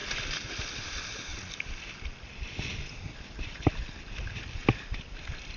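Stand-up paddleboard paddle strokes: water swishing under a low rumble of wind on the microphone, with three sharp clicks about a second apart in the second half.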